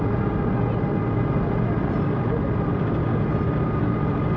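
Passenger ferry's engine running steadily: an even, dense drone with a few faint steady tones above it.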